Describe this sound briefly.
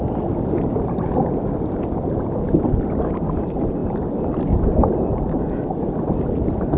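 Water sloshing and gurgling against a sit-on-top kayak's hull as it is paddled across a choppy sea, with irregular small splashes and knocks from the paddle.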